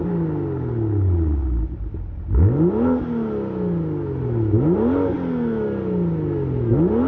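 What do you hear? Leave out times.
BMW N55 turbocharged straight-six revved over and over in quick blips, the pitch shooting up and sliding back down each time, with a couple of short breaks.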